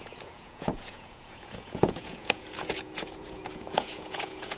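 Hands opening a small cardboard product box: scattered light clicks, taps and rustles of packaging. A faint steady hum starts about halfway through.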